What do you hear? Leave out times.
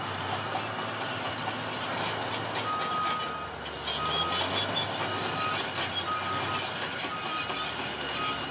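Heavy mine vehicle engine running steadily.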